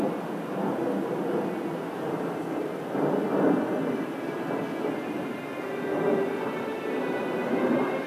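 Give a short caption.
An ÖBB railjet train moving slowly along the station track, its running gear giving a steady, uneven rumble.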